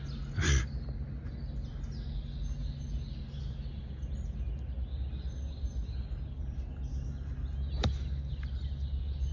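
A golf club striking the ball off fairway grass on a short pitch shot: one sharp click about seven and a half seconds in, the loudest sound. Under it runs steady wind rumble on the microphone with faint birdsong, and a brief burst of noise comes about half a second in.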